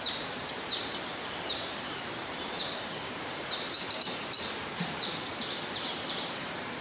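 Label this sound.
bird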